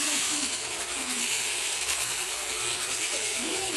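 Electric sheep-shearing handpiece running steadily as its comb and cutter move through the sheep's fleece, a continuous high, hissing buzz.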